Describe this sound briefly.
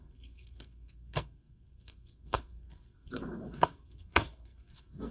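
Tarot and oracle cards being shuffled by hand.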